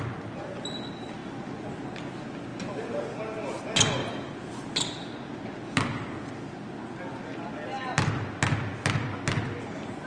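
Basketball bouncing on a hardwood gym floor: a few single bounces, then four quick dribbles about two a second near the end, as a shooter readies a free throw.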